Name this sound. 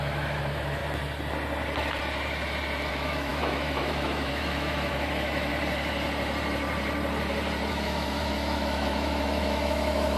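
car engine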